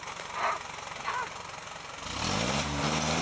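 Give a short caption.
Toyota Land Cruiser BJ40's four-cylinder diesel engine running low.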